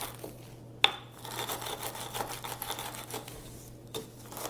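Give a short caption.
Rolling pin pressed and rolled over roasted fennel seeds in a plastic bag, the bag crinkling and the seeds crunching as they are crushed.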